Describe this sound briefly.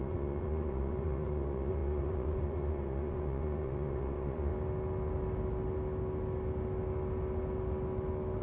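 Motorcycle engine running at a steady cruising pitch under a loud rushing noise.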